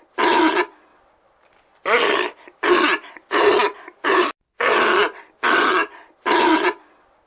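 A run of short, rough animal calls, about one every three-quarters of a second, each lasting about half a second, with a pause of about a second near the start.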